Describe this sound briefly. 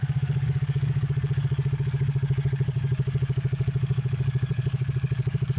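Ducati Panigale's Superquadro V-twin starting to warm up the oil.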